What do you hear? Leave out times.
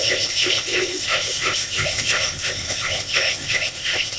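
Yogurt and mustard gravy simmering in an aluminium kadai, a steady faint hiss.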